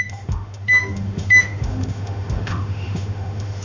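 Zanussi microwave oven's keypad beeping as its buttons are pressed. There are four short high beeps, three within the first second and a half and one near the end, with faint button clicks over a steady low hum.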